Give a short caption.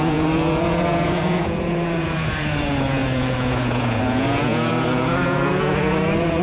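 KTM EXC 125 single-cylinder two-stroke enduro engine with an HGS exhaust, ridden at full throttle.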